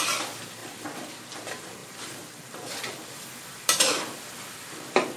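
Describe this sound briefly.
Metal spatula scraping and knocking against a wok while stirring wild betel leaves and pork belly through boiling curry, with the curry sizzling and bubbling underneath.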